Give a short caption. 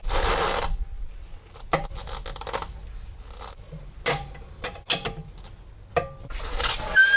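Hand tools and metal parts clinking and scraping at a Ford Model A's front wheel hub as the wheel is taken off.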